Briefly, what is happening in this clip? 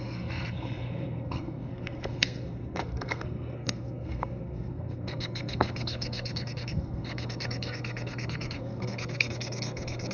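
Felt-tip marker scribbling quickly back and forth on paper while colouring in, in dense runs of strokes with short pauses and a few sharp clicks. A steady low hum runs underneath.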